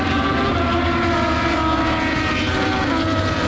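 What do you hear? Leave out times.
Several motorcycle engines running together, their pitches wavering and gliding up and down as the revs change.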